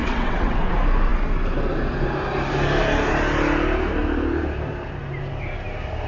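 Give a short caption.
Road traffic on a street: cars passing.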